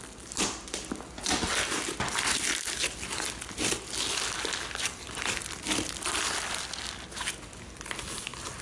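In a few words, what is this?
slime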